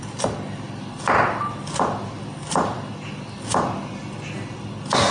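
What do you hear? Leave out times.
Kitchen knife cutting carrot slices into sticks on a plastic cutting board.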